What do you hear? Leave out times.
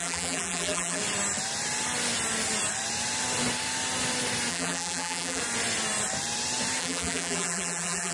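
Electric angle grinder's abrasive disc grinding a steel plate, a steady hiss over a motor whine that dips in pitch and recovers again and again as the disc bites into the metal.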